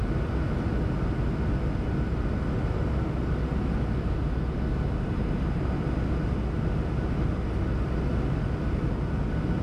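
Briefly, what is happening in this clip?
Steady jet airliner cabin noise in a Boeing 737-800 in cruise-like flight, heard from a seat over the wing: the rumble of the CFM56-7B turbofans and the rush of air past the fuselage, with a couple of faint steady whining tones.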